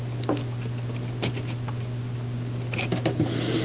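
Soldering iron pressed on copper desoldering braid over a surface-mount IC's pins, giving a few faint clicks and ticks and a short hiss of sizzling flux near the end, over a steady low hum.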